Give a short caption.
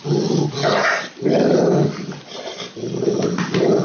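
Rottweiler/pit bull mix dog growling while being petted.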